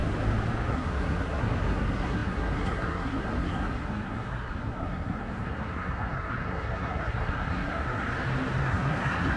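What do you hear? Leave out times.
City street traffic: cars driving past in a steady hum.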